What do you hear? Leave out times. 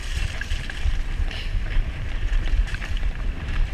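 Mountain bike running down a rough dirt-and-grass track: a steady hiss of tyres rolling over the ground, with a couple of sharp rattling clicks from the bike over bumps. Wind rumbles on the microphone throughout.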